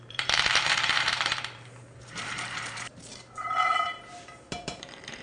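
Hazelnuts rattling in a dry stainless steel pan as it is shaken to toast them: a loud burst of rattling, then a shorter, softer one. A brief ringing tone comes about three and a half seconds in, followed by a single click.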